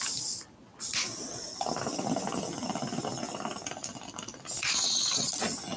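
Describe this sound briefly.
A bong hit.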